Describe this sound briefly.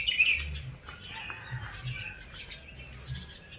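Birds chirping in a dawn chorus, with roosters crowing a few times and a steady high insect trill behind them. Footsteps and handling knocks come and go.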